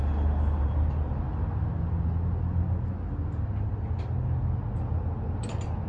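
Rock slab saw running: a steady low motor hum, with a few light clicks near the end.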